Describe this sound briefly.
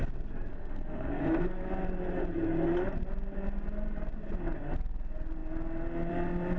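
BMW 318iS rally car's four-cylinder engine revving hard under full acceleration, heard from inside the cabin. Its pitch climbs repeatedly through the gears, with a short dip at each gear change.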